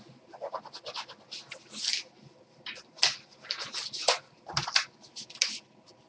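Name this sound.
scratching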